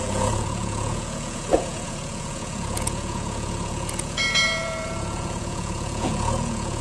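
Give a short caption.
Truck engine idling steadily, a recorded engine sound rather than the unpowered toy.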